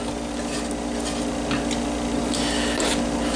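Metal tongs handling cornmeal-coated fish fillets in a plastic shaker bowl, with faint clicks and one sharp click a little over two and a half seconds in. A steady low hum runs underneath.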